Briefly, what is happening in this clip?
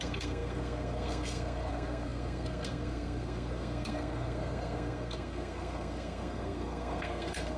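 Steel pizza cutter wheel rolling through bread dough, with scattered sharp clicks and taps as the wheel meets the stone countertop.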